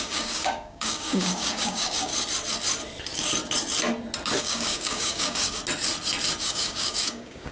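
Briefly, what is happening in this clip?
Wire brush scrubbing a hot twisted metal bar clamped in a vise, rapid scratchy back-and-forth strokes that clean forge scale off the surface.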